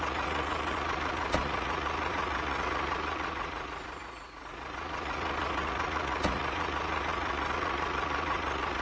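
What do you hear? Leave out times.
Tractor engine running steadily, with a few abrupt breaks where the sound changes suddenly.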